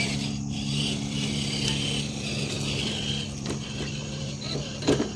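Traxxas TRX-4 RC crawler's motor and gear drivetrain whirring steadily as it crawls over rocks, with a few clicks and knocks of tyres and chassis on the stones, the loudest about four and a half seconds in. Crickets chirp faintly.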